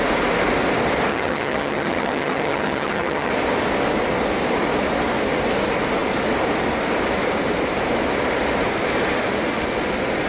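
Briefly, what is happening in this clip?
Heavy downpour: a steady, loud hiss of rain falling on a wet road.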